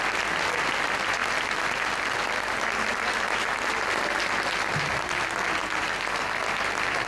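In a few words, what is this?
applause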